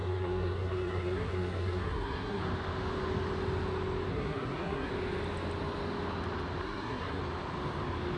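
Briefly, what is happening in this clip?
Diesel engine of a large Terex mobile crane truck running steadily.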